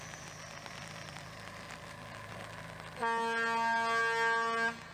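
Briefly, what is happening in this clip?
Heavy semi-truck's diesel engine running steadily under load.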